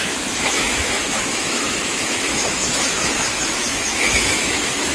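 Forest ambience: a steady hiss with insects chirping in short, rapidly repeated high notes that come and go.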